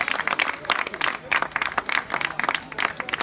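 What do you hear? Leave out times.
Small crowd of spectators clapping steadily.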